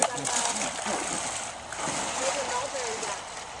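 Water splashing in a river, with faint voices in the background.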